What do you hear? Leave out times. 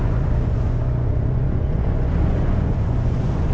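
Off-road buggy's engine running as it drives along dirt tracks, with a heavy low rumble.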